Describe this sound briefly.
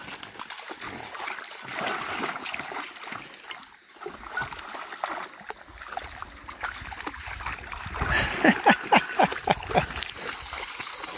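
Dogs wading and splashing through shallow lake water over stones.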